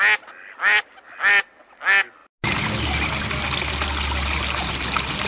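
A duck quacks four times, about two-thirds of a second apart. About two and a half seconds in, the steady rushing noise of a flooded river takes over, with a low rumble under it.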